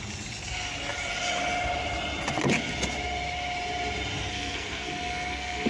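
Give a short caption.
Volkswagen 1.6 TDI (CAY) four-cylinder common-rail diesel engine idling steadily in the open engine bay.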